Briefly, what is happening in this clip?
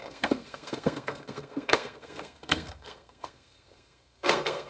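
Stiff clear plastic packaging tray being handled as cards and packs are pulled from it.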